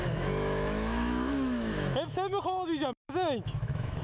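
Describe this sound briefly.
Sport motorcycle engine heard from the rider's helmet camera, its revs rising and falling again and again as the bike is ridden slowly through traffic.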